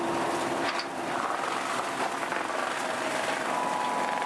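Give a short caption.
Large Hitachi tracked wood crusher running under load, its engine droning steadily while tree stumps and logs are shredded in its feed hopper, with scattered sharp cracks and crunches of splintering wood.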